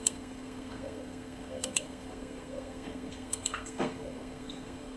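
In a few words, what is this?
computer mouse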